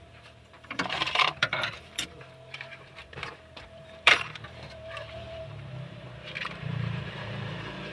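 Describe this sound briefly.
Plastic clicks and rattles of a wiring-harness connector being unplugged and a car's under-dash fuse box being handled.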